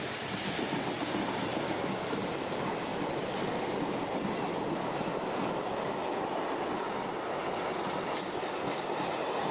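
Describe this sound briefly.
MLW MX diesel locomotive approaching with its engine rumbling.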